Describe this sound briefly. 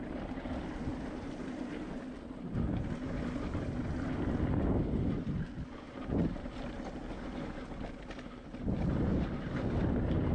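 Wind buffeting the microphone of a mountain bike riding downhill on a dirt trail, with the rumble of the tyres rolling over the ground. The noise swells and eases in several surges.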